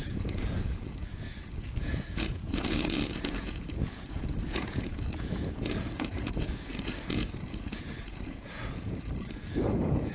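Mountain bike riding over a dirt singletrack: a steady rumble of tyres on the ground, with scattered sharp clicks and rattles from the bike. The rumble grows louder near the end.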